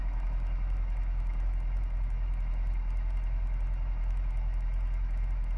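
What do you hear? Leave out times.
Steady low wind rumble and road noise from a moving vehicle.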